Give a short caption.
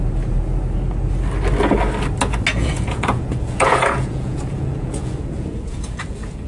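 Metal clinks and scrapes of a wrench working bolts under a truck's gearbox.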